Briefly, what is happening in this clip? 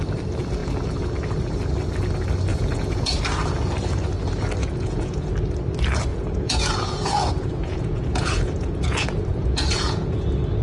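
Thick chilli sambal with beef lung simmering gently in a pan over low heat, a steady low bubbling hiss.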